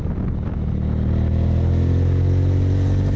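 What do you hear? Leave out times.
Suzuki DL1000 V-Strom's V-twin engine pulling through the revs and easing off, the pitch rising and falling several times, with wind rushing over the microphone.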